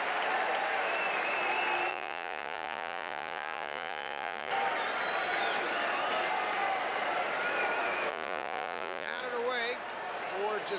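Ballpark crowd noise, a steady din of many voices with clapping, as the bases are loaded late in a tied game. A man's voice starts talking near the end.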